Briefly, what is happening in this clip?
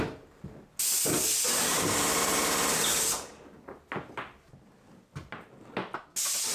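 Airless paint sprayer gun hissing in three long bursts as the trigger is pulled and paint is sprayed onto a wall, with a buzzing pump running under each burst. Short clicks and knocks fall between the bursts.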